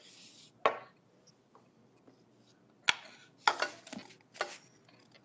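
Fingertips tapping on a phone's touchscreen while typing a message: a handful of irregular sharp taps.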